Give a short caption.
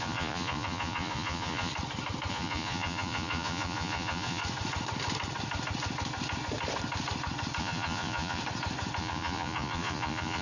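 Kubota RT120 single-cylinder diesel engine of a two-wheel walking tractor running steadily under way, with rapid, even firing pulses.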